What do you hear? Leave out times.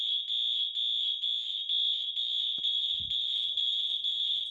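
Wheelock MT fire alarm horn sounding its high-pitched march-time horn tone, loud, with the system in alarm from a pulled manual station.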